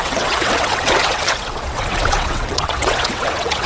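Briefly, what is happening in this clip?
Small waves lapping at a lake shore.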